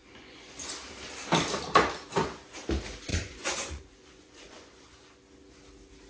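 A paintbrush scrubbing and dabbing paint on a palette, about six quick strokes over two seconds, then quiet, over a faint steady hum.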